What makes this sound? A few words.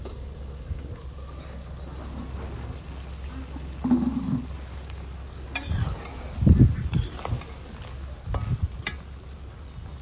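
frying food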